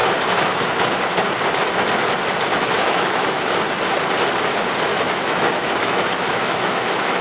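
Steady rain falling on a car, heard from inside the car as an even hiss.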